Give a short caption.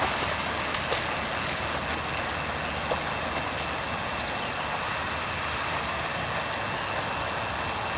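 Steady outdoor background hiss.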